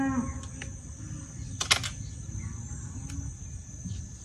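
A cow lowing briefly at the start, over a steady high chirr of crickets. A single sharp click comes about two seconds in.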